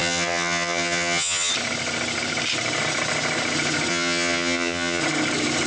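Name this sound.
band saw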